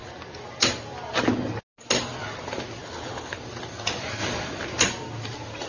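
Wire whisk beating thick cake batter in a ceramic bowl: soft scraping with a few sharp clicks of the whisk against the bowl. A short pitched cry sounds at the start, and another, falling in pitch, about a second in. The audio cuts out for a moment in between.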